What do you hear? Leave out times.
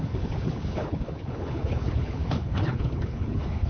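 Steady low rumble of a tuna purse seiner's engine and deck machinery.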